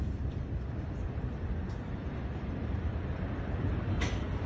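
Steady low rumbling noise, with a brief scrape or crackle about four seconds in.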